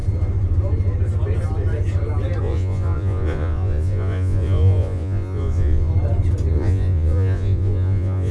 train arriving zurich airport, diner
recorded in restaurant car. background: constant beeping from defective refrigeration. recorded june 8, 2008. - project: "hasenbrot - a private sound diary"